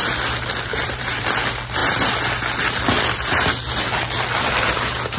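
White wrapping paper rustling and crinkling as it is unfolded and pulled away by hand, with a few sharper crackles about three seconds in.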